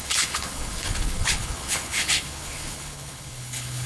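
Footsteps and shuffling of a person stepping back, with a few light scuffs and clicks.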